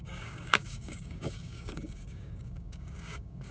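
Ink applicator dabbed and rubbed along the edge of thick cardstock: a soft scuffing, with one sharp tap about half a second in and a few lighter ticks after it.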